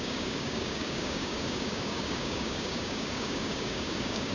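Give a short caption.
Mountain stream water rushing past over rocks.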